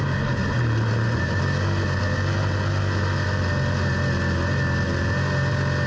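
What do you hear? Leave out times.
Dirt-track race car's V8 engine running hard at racing speed, heard on board the car on a clay oval. The engine note drops and climbs again several times as the car goes through the turns and down the straightaways.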